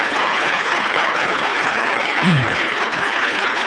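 Audience applauding steadily, with a short falling call from a voice in the crowd about two and a half seconds in.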